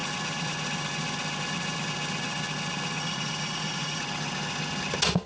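A steady mechanical hum, like an engine idling, with a sharp click near the end.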